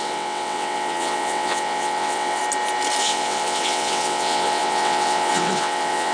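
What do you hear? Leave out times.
A machine running steadily: a constant hum with a rattling, ratchet-like whir that holds level throughout.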